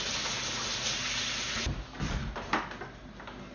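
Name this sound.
tap water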